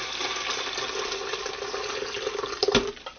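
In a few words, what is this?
liquid pouring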